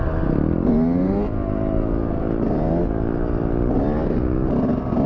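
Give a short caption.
2006 Yamaha YZ125 two-stroke dirt bike engine, heard from on the bike, revving up and dropping back again and again as it is ridden.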